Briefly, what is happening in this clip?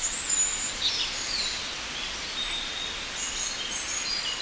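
Small birds chirping and twittering in quick, high-pitched phrases, one after another, over a faint steady hiss.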